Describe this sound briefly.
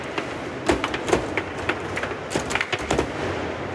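Foosball table in play: irregular sharp knocks of the ball being struck by the players' figures and hitting the table walls, with rods clacking, coming in clusters over a steady background hubbub.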